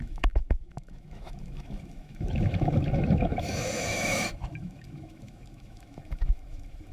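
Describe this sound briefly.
Scuba diver breathing through a regulator, heard underwater.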